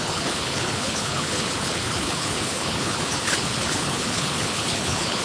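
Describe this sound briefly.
Steady outdoor background hiss.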